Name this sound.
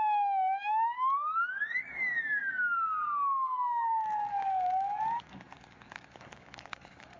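siren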